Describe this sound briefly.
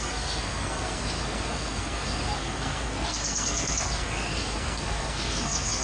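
Birds calling.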